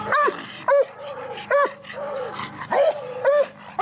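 Walker coonhound barking hard at a raccoon in a cage trap: seven loud, short barks about every half second to second.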